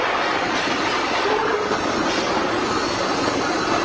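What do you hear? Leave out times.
Heavy industrial machinery running steadily: a loud, continuous mechanical din with no breaks or rhythm.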